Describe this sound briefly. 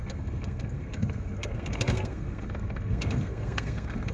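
Vehicle engine and tyres heard from inside the cab while driving on a sandy dirt track: a steady low drone with occasional knocks and rattles.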